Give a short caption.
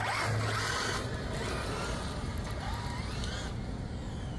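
Traxxas Ford Raptor-R RC truck's brushless electric motor whining up and down in pitch as it accelerates and slides on wet asphalt, with tyre hiss.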